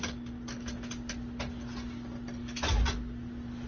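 Handling noise of someone fumbling to plug in a power cable: scattered small clicks and rustles, with one louder knock about three seconds in, over a steady low hum.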